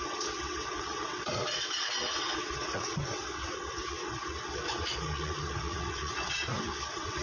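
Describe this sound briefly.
Busy kitchen noise: a steady rushing, with a metal ladle scraping and clinking against a wok and dishes now and then.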